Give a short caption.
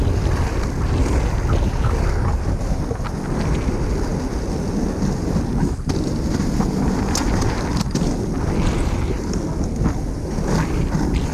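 Wind buffeting a camera microphone while inline skates with 110 mm wheels roll along asphalt, giving a steady rumble underneath.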